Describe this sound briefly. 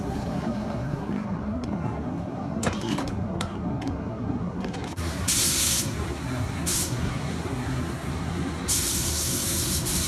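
Compressed-air paint spray gun (a small gravity-feed gun) hissing as it sprays fluoro red base coat onto an LED spotlight housing.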